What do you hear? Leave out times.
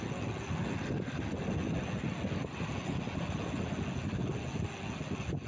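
Wind buffeting the microphone of a camera riding on a moving bicycle: an irregular low rumble, with city road traffic around it.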